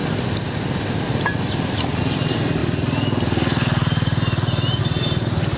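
Motorbike engine running close by, a steady fast-pulsing drone that grows louder toward the middle and then eases slightly.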